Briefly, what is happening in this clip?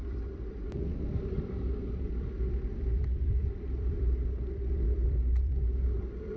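Wind rumbling on an action camera's microphone as a mountain bike rolls downhill on an asphalt road, with a steady tyre hum.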